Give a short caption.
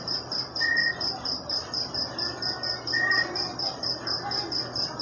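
Night insects, crickets, chirping steadily: a fast, even pulsing trill over a continuous high ringing.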